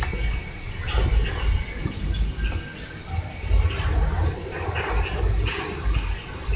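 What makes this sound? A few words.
cricket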